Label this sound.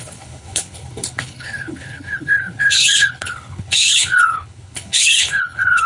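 doves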